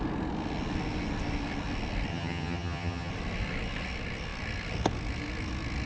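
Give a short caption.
Road and wind noise of a ride on wet roads, with wind buffeting the microphone.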